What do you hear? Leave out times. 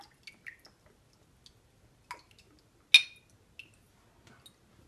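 Small glassware and a bottle clinking and tapping against each other and the counter while liquid is poured.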